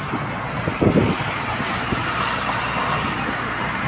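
Road traffic heard from a moving scooter: engines and tyre noise running steadily, with a short louder low rumble about a second in.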